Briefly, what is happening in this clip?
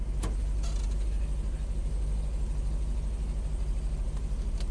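Pontiac Trans Am engine idling steadily, heard from the car's cabin.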